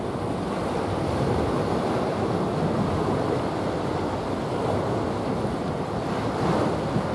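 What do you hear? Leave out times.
Steady wind and water noise at the waterside, with wind rumbling on the microphone.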